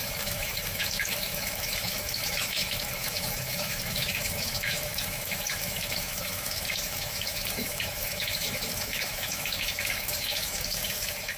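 Batter-coated tofu deep-frying in hot oil in a wok: a steady sizzle full of small crackles and pops. It cuts off abruptly near the end.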